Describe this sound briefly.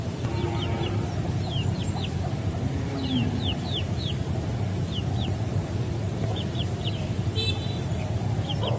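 Chickens foraging: short, high, downward-sliding peeps in quick groups of two to four, with a few faint low clucks, over a steady low rumble.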